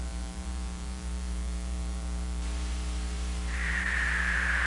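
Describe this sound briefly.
Steady low electrical hum with faint hiss.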